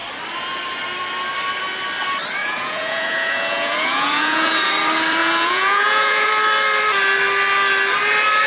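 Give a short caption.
Small 12 V DC motor turning the exoskeleton arm's crankshaft linkage.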